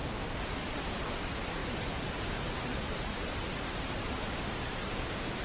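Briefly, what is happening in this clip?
Steady pink noise, an even hiss with no changes. It is the masking track of a subliminal recording, with spoken affirmations buried beneath it and not heard as words.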